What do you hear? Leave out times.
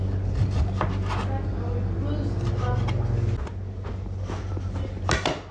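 A knife cutting the peel off an orange and knocking on a cutting board.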